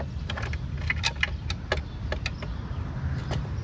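Irregular sharp metal clicks and clinks from motorcycle tie-down strap hardware being handled and hooked up, with a low rumble of wind on the microphone.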